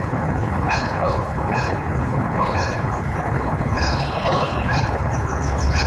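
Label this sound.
goose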